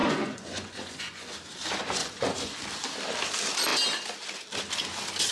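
A flat cardboard box holding portable laptop desk parts being handled and unpacked: irregular knocks, rustles and light clinks as it is tipped and pieces are pulled out, with a louder scrape about three and a half seconds in as the box is lifted.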